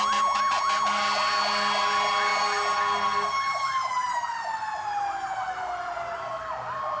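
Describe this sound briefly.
Several fire truck sirens sounding together as the trucks pass.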